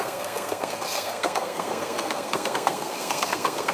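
Rain falling, a dense irregular patter of drops hitting surfaces over a steady hiss.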